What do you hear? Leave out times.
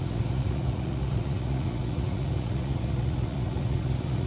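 AEG Öko-Lavamat 88840 Update washing machine running its intermediate spin: a steady motor hum and drum drone.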